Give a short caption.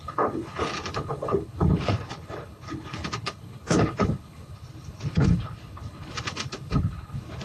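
Scattered knocks and clunks of gear and boards being handled on a wooden boat's deck and hatch.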